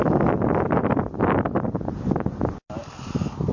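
Wind buffeting the camera microphone: a loud, uneven rushing rumble that breaks off abruptly about two and a half seconds in, followed by a quieter wind hush.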